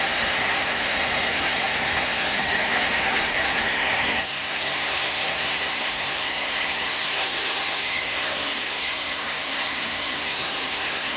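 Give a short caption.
Band sawmill running and its blade cutting lengthwise through a teak log, a loud steady machine drone with a high whine in it. The sound changes abruptly several times.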